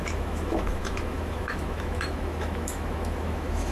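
A few faint clicks and ticks from small mouth and tableware handling sounds, over a steady low hum. Near the end comes a sip of coffee from a ceramic mug.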